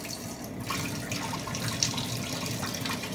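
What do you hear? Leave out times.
Kitchen sink tap running, water splashing steadily into the sink.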